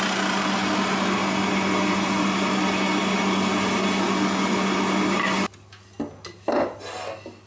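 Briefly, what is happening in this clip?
Electric miter saw motor starting up and running at speed while it cuts through a wooden board, a steady loud whine that cuts off suddenly. A few wooden knocks follow as the cut boards are handled and set down.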